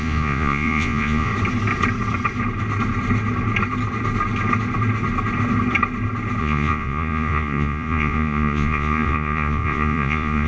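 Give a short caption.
Narrow-gauge (1,067 mm) train running steadily along the track, a continuous mechanical drone with faint scattered clicks.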